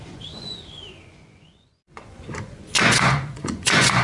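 Pneumatic nailer firing into a pine frame: two sharp shots about a second apart, each followed by a short hiss, starting about three seconds in.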